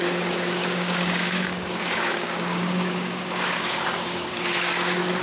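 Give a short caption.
Boat motor running at a steady pitch, with irregular rushes of wind and water noise over it.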